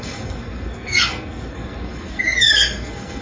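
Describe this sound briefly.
Indian ringneck parakeet calling: four short squawks, mostly falling in pitch.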